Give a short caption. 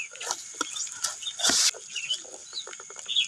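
Thin plastic bag crinkling and rustling in irregular short crackles as it is pulled tight and bound with a rubber band over a container's mouth.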